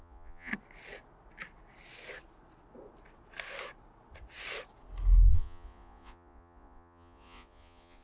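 Steel spatula scraping and spreading mineral repair putty over a facade insulation patch, in short strokes every half second to a second. A single low thump about five and a half seconds in is the loudest sound.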